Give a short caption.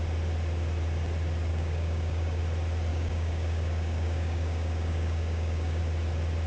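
Steady drone of a single-engine light aircraft's engine and propeller in cruise, heard from inside the cockpit: a strong low hum under an even rushing hiss, unchanging throughout.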